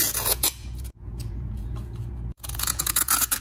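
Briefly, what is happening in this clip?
Thin plastic wrapping crinkling and crackling as it is peeled off a toy capsule and pulled from inside it, in two runs of rapid crackles with a quieter pause between.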